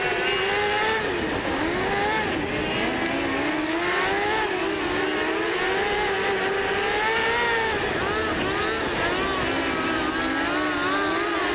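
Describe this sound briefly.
A mini sprint's engine heard from on board, racing around a dirt track. The revs rise and fall continuously as the car accelerates down the straights and lifts for the corners.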